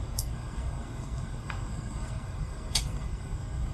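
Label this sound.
fish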